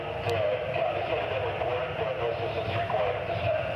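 A boat's engines running steadily underway, with a constant low throb and a wavering drone.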